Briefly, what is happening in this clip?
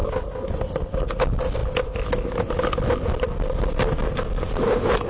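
Microphone handling and movement noise, loud and close: rumbling and scraping with frequent clicks and knocks over a steady hum.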